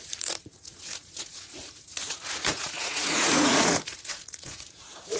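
Stretch film being pulled off its roll and wrapped around a branch frame, crackling and crinkling, with a sharp snap about two and a half seconds in and then about a second of louder, steady noise as a length of film unrolls.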